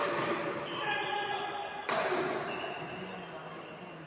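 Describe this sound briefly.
Badminton doubles rally on a wooden indoor court: rackets hit the shuttlecock with sharp smacks.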